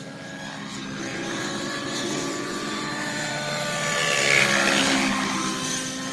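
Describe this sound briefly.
Radio-controlled aerobatic model airplane flying, its motor and propeller running throughout. The pitch rises and falls as it passes and changes throttle.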